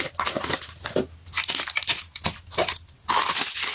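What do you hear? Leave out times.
Plastic wrapping and a woven plastic shopping bag crinkling and rustling as glass food containers with snap-lock lids are unwrapped and handled, with frequent short clicks.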